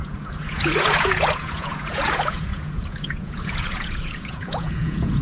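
Small wavelets lapping and trickling over stones and seaweed at the water's edge, in a few soft washes.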